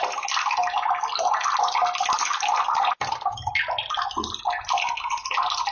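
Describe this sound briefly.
Steady trickling, babbling water, an unbroken splashing patter.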